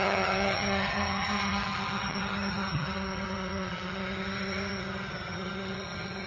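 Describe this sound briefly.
DJI Phantom 4 Pro quadcopter's propellers humming steadily, fading as the drone flies away.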